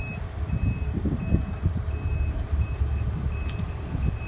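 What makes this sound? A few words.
reversing alarm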